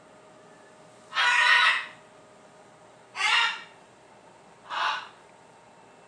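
A parrot giving three short harsh squawks a second or so apart; the first, about a second in, is the loudest and longest, and each after it is quieter.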